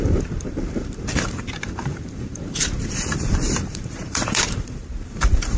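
Small campfire of dry twigs burning, with a few scattered sharp crackles and pops, two close together about four and a half seconds in.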